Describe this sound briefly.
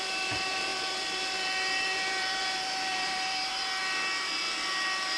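iRobot Roomba s9+ robot vacuum running as it cleans a wooden floor: a steady whine of its motors over a rushing hiss. Three brief low thumps come at intervals.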